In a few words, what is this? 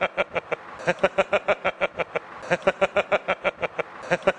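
laughter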